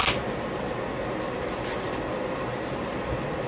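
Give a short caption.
Charcoal scratching and rubbing on paper.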